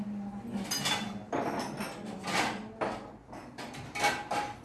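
Ceramic cups, saucers and glasses clinking and knocking as they are handled on and off a serving tray, about six separate clatters, some ringing briefly.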